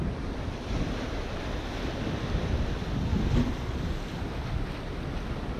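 Ocean surf breaking and washing around the rocks of a jetty, with strong wind buffeting the microphone, as a steady, unbroken rush with a heavy low rumble.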